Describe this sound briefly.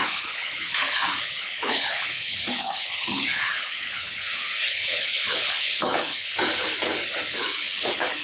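Pork belly and crushed tomatoes sizzling in a hot kawali (wok), with a steady hiss, while a spatula stirs them, scraping and knocking against the pan at irregular moments.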